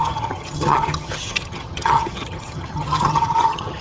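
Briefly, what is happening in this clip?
Spoons scraping and tapping on a large cast-iron cauldron lid as fried rice is scooped off it, in short, irregular strokes.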